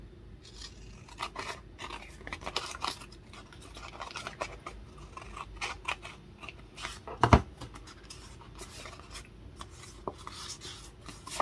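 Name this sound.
scissors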